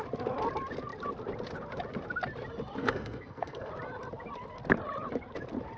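A flock of laying hens murmuring and clucking softly close by, with a few sharp clicks of eggs being set into plastic egg flats, the loudest about four and a half seconds in.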